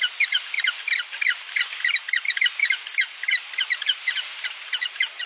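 Emperor penguin chicks chirping: a fast, uneven run of short high-pitched peeps, several a second.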